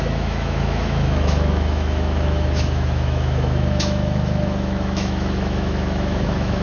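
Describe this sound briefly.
Kanga mini loader's engine running steadily while the machine drives and works, its low pitch shifting up and down with load and throttle. Short sharp clicks are scattered throughout.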